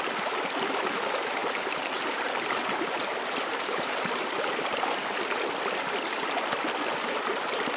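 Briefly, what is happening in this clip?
Running water flowing steadily: an even rushing noise that does not change, with no separate splashes or drops.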